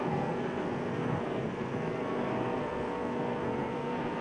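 Tow boat's engine running steadily at speed, a constant drone, over the rush of water from the boat's wake.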